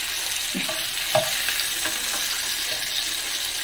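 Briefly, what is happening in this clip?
Oil sizzling steadily in a nonstick wok while sautéed bell pepper and carrot strips are scooped out with a spatula.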